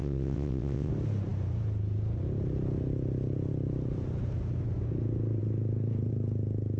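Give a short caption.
Yamaha MT-15's single-cylinder engine running through an aftermarket Akrapovic exhaust under way.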